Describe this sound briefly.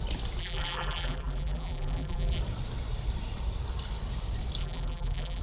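Shallow pond water splashing and trickling as a shoebill bathes in it.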